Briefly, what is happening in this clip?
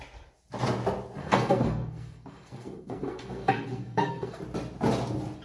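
A new basin mixer tap being unpacked: its cardboard box and paper wrapping rustling and crinkling, with irregular knocks and clatters as the parts are set down in a ceramic washbasin.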